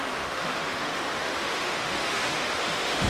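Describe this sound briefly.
Steady rushing hiss of wind.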